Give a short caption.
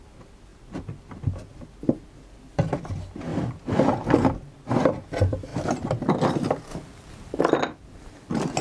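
Wooden router-fence pieces being handled and shifted on a workbench: irregular wood-on-wood scraping and rubbing with sharp knocks.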